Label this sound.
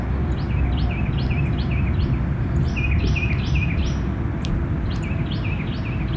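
bird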